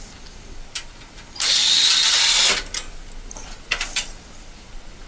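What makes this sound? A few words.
drill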